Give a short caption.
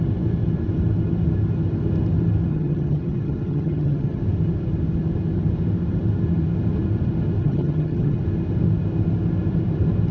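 Boeing 777-200ER cabin noise heard beside the wing, its GE90 turbofan running steadily at climb power: a loud, even rumble with a few constant tones over it.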